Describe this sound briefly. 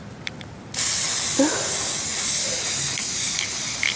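Aerosol spray-paint can spraying olive green paint.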